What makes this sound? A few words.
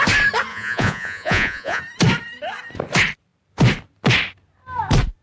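punches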